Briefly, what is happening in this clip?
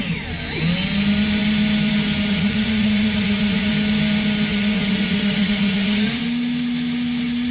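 Cordless drill running steadily, driving a 1/4-20 combination drill-and-tap bit into the Jeep's frame rail.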